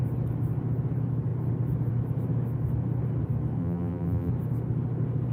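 Steady low hum of room tone with faint, soft rustling from a hand scratching a Bernese mountain dog's fur.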